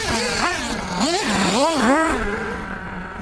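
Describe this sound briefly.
Several radio-controlled cars running on a track, their motors revving up and down quickly with the throttle.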